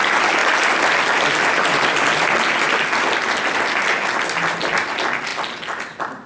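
Audience applauding steadily. The applause dies away about six seconds in, with a few last claps.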